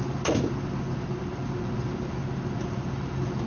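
Steady low machine hum, with one sharp knock on the workbench about half a second in.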